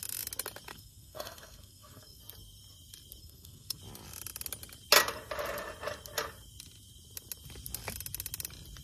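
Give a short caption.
Insects buzzing steadily in the background, with a few sharp clicks and two short spells of rattling and rustling, like camp gear being handled.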